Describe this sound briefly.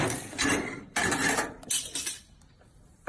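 Metal grilling tongs and a gas grill's metal grates clinking and clattering in a quick run of knocks.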